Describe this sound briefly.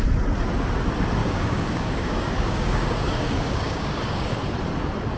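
City street traffic noise.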